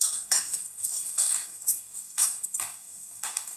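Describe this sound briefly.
Hand kneading maida dough with water in a stainless steel bowl: irregular clinks and scrapes against the steel, with the glass bangles on the working wrist clinking.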